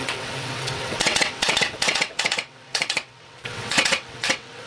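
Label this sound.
nail gun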